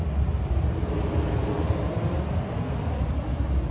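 Class 399 Citylink electric tram-train pulling away from the platform past the listener: a steady low rumble, with a faint whine swelling and fading about halfway through.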